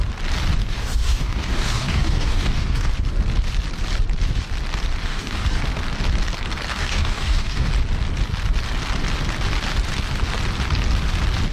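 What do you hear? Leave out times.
Wind buffeting the microphone.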